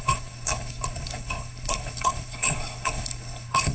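Metal fork clinking and scraping against a glass bowl while mashing cold butter cubes into a dry oat-and-sugar crumble topping. It makes irregular sharp clicks, about three a second.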